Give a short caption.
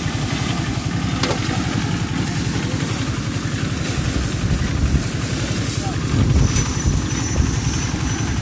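Engine of a drum concrete mixer running steadily as a low drone, with a few sharp knocks.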